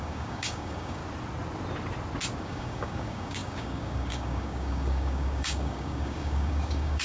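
Small bonsai scissors snipping off thin, spindly dead twig ends on a spruce bonsai: about six sharp, short snips, unevenly spaced a second or so apart.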